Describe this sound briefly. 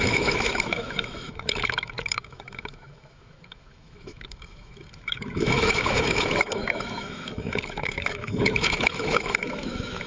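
Scuba regulator breathing underwater.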